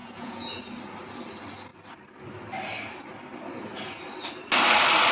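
Short, high, falling chirps repeat irregularly, like a small bird calling, over faint kitchen noise. About four and a half seconds in, a steady, loud sizzle starts abruptly: the pan of carrot halwa cooking as the added sugar releases liquid.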